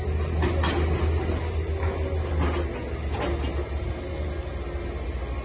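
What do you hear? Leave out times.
Tracked excavator's diesel engine running steadily as it digs in a ship's cargo hold, a deep drone with scattered short knocks from the working machinery.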